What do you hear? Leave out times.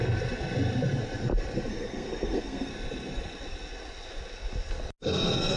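Diver breathing underwater through a regulator.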